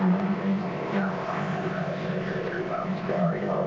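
Compact four-cylinder stock cars racing around an asphalt oval, their engines holding a steady drone as they run side by side at speed.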